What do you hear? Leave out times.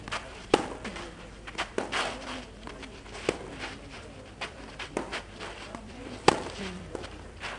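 Tennis racquets striking the ball in a baseline rally.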